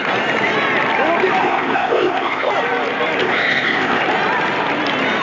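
Arena crowd cheering and shouting, many voices overlapping at a steady, loud level.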